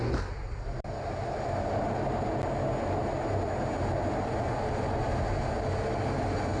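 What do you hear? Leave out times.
Carrier-based F/A-18 jet engines running at high power on the flight deck during launches and recoveries: a loud, rushing jet noise that swells and fades across several shots that cut abruptly. In the later part it settles into a steadier, lower engine drone.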